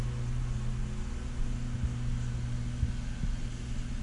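A steady low hum with a rumble underneath, and a few soft low knocks about three to four seconds in.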